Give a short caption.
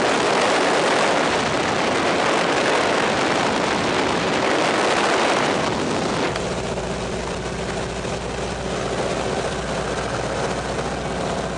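1940 Waco biplane's radial engine running at high power with heavy wind rush on the microphone as the plane rolls fast down the runway.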